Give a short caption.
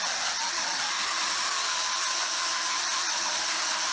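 Handheld 12-volt rotary polisher running steadily while buffing scratches out of painted clear coat with a polishing pad.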